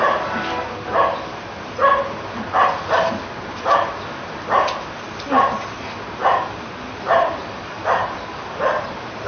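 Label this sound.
dog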